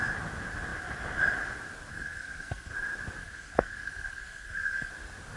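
Wind buffeting the microphone in gusts, with a steady high whistle that swells and fades several times and a sharp click about three and a half seconds in.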